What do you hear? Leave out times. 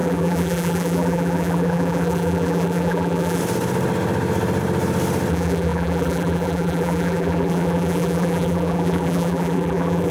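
Motorboat engine running at a steady speed, a constant hum with no change in pitch.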